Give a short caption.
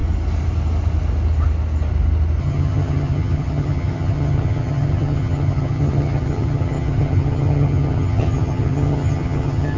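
Heavy diesel earthmoving machinery running with a steady low engine drone.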